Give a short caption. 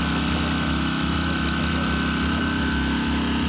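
Small petrol engine of a portable hydraulic power unit running steadily, driving the pump that feeds a hydraulic rescue tool through its hoses.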